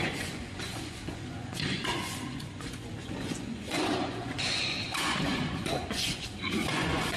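Badminton rackets striking a shuttlecock back and forth in a rally: about five sharp hits, one every second or two.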